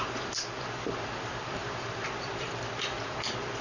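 Eating sounds: fingers pulling apart sauced rotisserie chicken and mouth smacks and chewing, heard as about five short wet clicks and smacks over a faint low hum.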